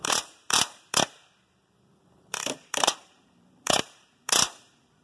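Crosman Steel Storm CO2 BB pistol firing seven sharp shots in short bursts: three about half a second apart, then a pair, then another pair.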